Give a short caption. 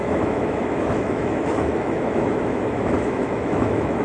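Cabin noise of an X73500 diesel railcar under way: a steady running rumble and hum.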